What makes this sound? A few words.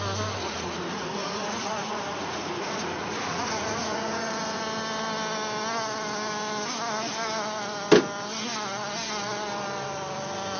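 fly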